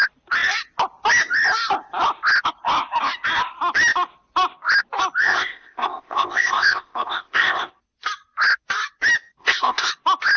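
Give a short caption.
Black-crowned night herons calling.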